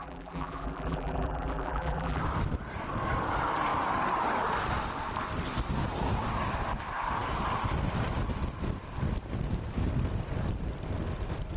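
Strong, gusty wind buffeting the microphone: a constant low rumble with a louder rushing swell about three and a half to four and a half seconds in.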